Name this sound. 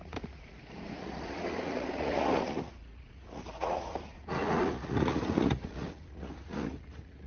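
snow shovel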